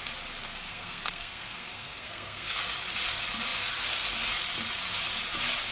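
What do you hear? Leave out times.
Diced carrots, celery and onion sizzling in hot oil in a pot while being stirred with a wooden spoon.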